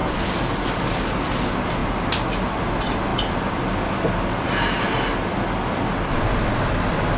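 Steady rushing hum, with a few light clicks and clinks of a knife and fork against a steak on a wooden cutting board about two and a half seconds in, and a brief scrape a couple of seconds later.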